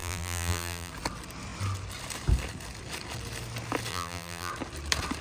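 Plastic bag of carrots crinkling and rustling as a hand digs into it, with scattered clicks and a single thump about two seconds in.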